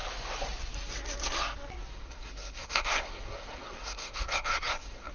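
Kitchen knife chopping raw peacock bass (tucunaré) fillet into small pieces on a wooden cutting board: quick runs of knife strokes against the board, with short pauses between them.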